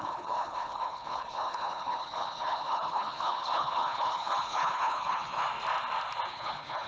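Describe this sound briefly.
HO scale model freight train rolling past behind a Light Pacific steam locomotive: a steady rhythmic clatter of small wheels on the rails, with sharp clicks over joints.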